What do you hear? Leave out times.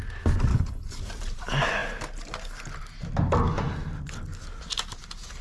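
Rummaging through discarded packaged goods: packaging crinkling and rustling, with irregular knocks and clicks as items are grabbed and moved.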